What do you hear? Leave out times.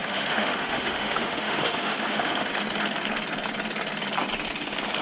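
Mountain bike rolling along a gravel track: a steady crunch and rattle from the tyres and frame.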